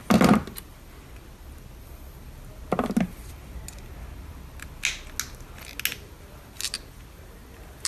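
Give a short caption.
Hand crimping pliers squeezing brass spade terminals onto the ends of a short wire: scattered sharp clicks.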